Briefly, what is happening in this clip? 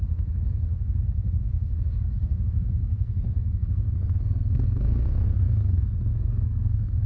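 ATV engines running at low speed.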